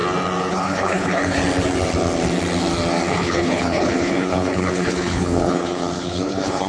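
A pack of dirt-track racing motorcycles running at high revs through a turn. Several engine notes overlap and shift in pitch as the bikes pass.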